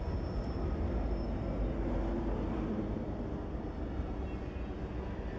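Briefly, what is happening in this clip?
Mixed freight train passing close by at speed.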